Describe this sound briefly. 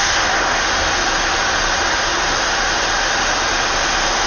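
Hot air rework station blowing a steady hiss of air onto a replacement surface-mount capacitor, reflowing its solder onto the circuit board.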